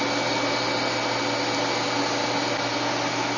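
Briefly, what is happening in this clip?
TIG welder running while cast iron is welded with cast iron filler rod: a steady whirring hum with a hiss, and a few faint brief clicks.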